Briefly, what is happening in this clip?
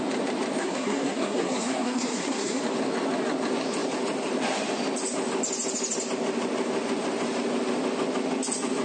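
High-speed progressive stamping press punching motor rotor and stator laminations at about 380 strokes a minute.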